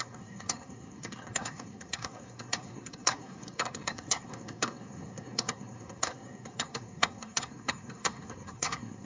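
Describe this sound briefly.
Hand tools working on a car.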